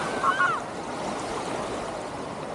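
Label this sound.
ocean waves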